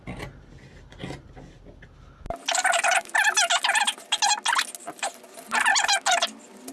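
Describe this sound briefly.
Scissors cutting through wool felt.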